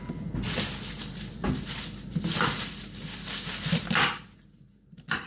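Large kitchen knife cutting cassava on a cutting board: scraping cuts through the root with sharp knocks of the blade on the board, the loudest about four seconds in, then a short pause and one more knock near the end.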